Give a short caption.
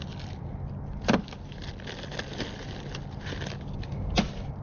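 Scattered clinks and knocks of scrap being handled and shifted, with three sharp knocks standing out, over a steady low hum.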